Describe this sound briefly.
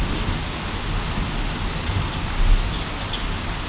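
Heavy rain falling steadily on a wet parking lot.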